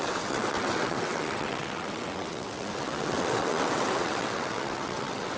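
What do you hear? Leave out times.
Ocean surf washing and surging over a rock ledge.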